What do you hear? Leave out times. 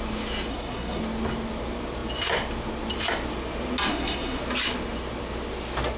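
Kitchen knife cutting Korean radish into cubes on a plastic cutting board: a handful of separate sharp knocks of the blade against the board, spaced irregularly.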